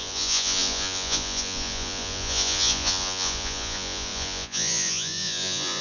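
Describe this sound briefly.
Power drill with a small twist bit boring a pilot hole into the wooden dowel glued under the cast iron dispenser's cutter.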